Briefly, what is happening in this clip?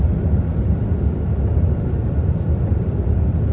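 Steady low rumble of a passenger aircraft's cabin in flight: engine and airflow noise heard from inside the plane.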